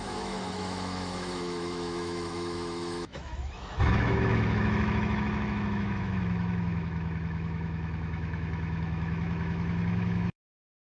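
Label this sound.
car engine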